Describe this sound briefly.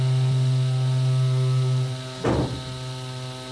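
Small 10,000 RPM DC motor on a ceramic bearing running at full speed, twisting wire for a Clapton coil: a steady hum with overtones.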